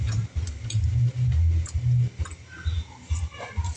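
Irregular low rumbles and thuds from a phone being handled and moved, with a few light clicks.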